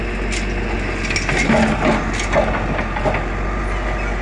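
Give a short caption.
Backhoe loader's diesel engine running steadily while its bucket digs out soil and old foundation.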